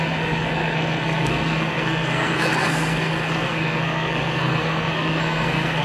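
Steady low hum and even noise of an indoor swimming pool's machinery and water, with a brief wash of water noise about two and a half seconds in.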